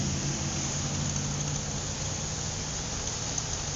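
A car engine running steadily under way over a haze of road noise. Its pitch dips a little in the first moment, then holds steady. It is a borrowed engine recording dubbed over the drive, not the car's live sound.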